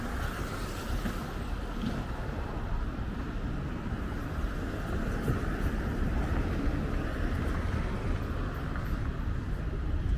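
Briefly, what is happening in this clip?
Street traffic: cars passing on a city street over a steady low rumble.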